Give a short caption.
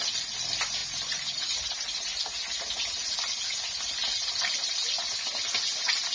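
Catfish deep-frying in a wok of hot oil: a steady sizzle with many small crackles and pops.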